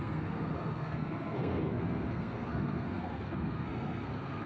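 Diesel engine of a loaded heavy flatbed truck running steadily close by as the truck drives slowly up onto a ferry's vehicle deck.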